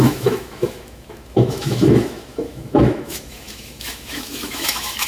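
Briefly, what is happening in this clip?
Unboxing handling noise: a glass canister in foam packing lifted out of its cardboard box, with rustling and several irregular knocks and thumps of foam, cardboard and glass.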